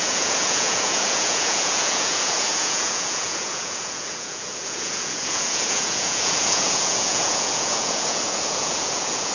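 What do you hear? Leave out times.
Ocean surf breaking and washing up a sandy beach.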